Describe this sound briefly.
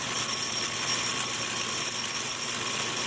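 Atlas 618 bench lathe running, its chuck spinning a piece of 303 stainless steel stock: a loud, steady mechanical whir with a faint whine.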